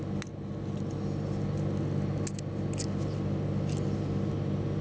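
Steady low hum throughout, with a few small sharp clicks as a Harting extraction tool is pushed into a connector insert to release and pull out a crimped pin contact.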